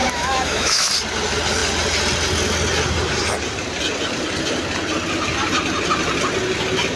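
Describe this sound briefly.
A vehicle engine running steadily, heard as a continuous low rumble.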